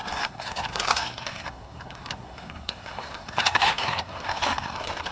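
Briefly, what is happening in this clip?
Blue masking tape being peeled off and newspaper masking pulled away and crumpled from freshly painted panels.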